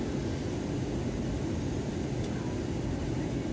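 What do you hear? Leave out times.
Steady low roar inside an airliner cabin in flight, the engine and airflow noise of the descent, with a faint steady whine above it.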